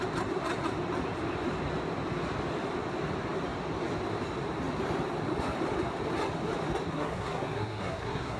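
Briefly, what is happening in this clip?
The Postojna Cave tourist train running on its narrow-gauge rails: a steady clatter of wheels and carriages that carries on without a break.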